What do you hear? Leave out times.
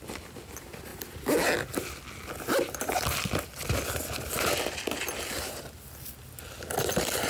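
Dry, crinkly flakes crunching and rustling as they are tipped from a pouch and crumbled by hand onto slime. The sound comes in several irregular bursts with small clicks.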